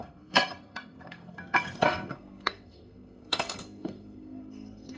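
Metal clutch parts of a Yamaha F1ZR clinking and knocking together as they are handled, with the clutch boss being checked for its bearing: about half a dozen sharp clinks, the loudest just over half a second in and again about three and a half seconds in.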